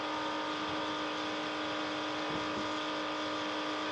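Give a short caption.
A small electric motor running steadily with a constant hum. A few brief clicks or knocks.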